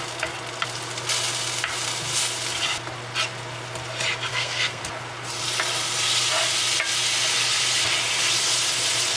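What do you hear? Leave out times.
Diced beef and vegetables sizzling in oil in a nonstick frying pan, stirred with a wooden spatula that taps and scrapes against the pan.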